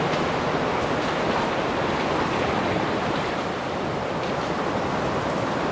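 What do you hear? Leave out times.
River water rushing.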